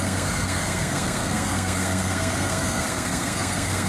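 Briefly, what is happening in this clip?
Kubota rice combine harvester running under load as it cuts rice: a steady diesel engine drone with the clatter and whir of the header and threshing mechanism, growing gradually louder as the machine comes closer.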